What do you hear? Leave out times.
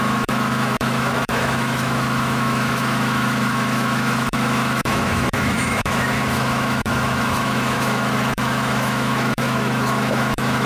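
Crop chopper trolley for pepper plants running with a steady machine hum.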